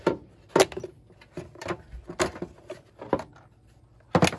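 Plastic air filter box of a 1997 Chevrolet Camaro's 3.8 V6 being unclipped and pulled apart by hand: a string of irregular sharp plastic clicks and knocks, the loudest cluster near the end.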